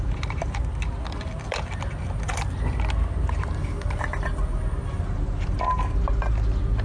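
Light clicks and taps of a homemade toy robot's tin-can and plastic parts being handled and fitted together, with one sharp click about one and a half seconds in, over a steady low rumble.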